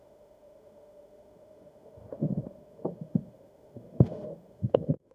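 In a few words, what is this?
knocks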